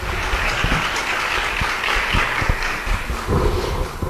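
Audience applauding, dense and crackling, easing off shortly before the end, with a few low knocks from a microphone being handled.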